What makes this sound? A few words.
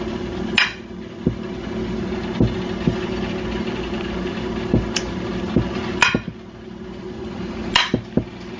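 spoon on dish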